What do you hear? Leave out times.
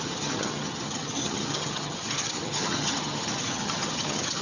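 Automatic rusk packing machine, a horizontal flow-wrapper, running: a steady, dense mechanical clatter of its conveyor and wrapping mechanism.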